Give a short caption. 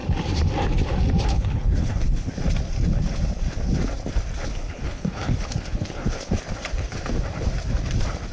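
Running footsteps with gear rattling, over a heavy low rumble of wind and movement on a body-worn camera microphone.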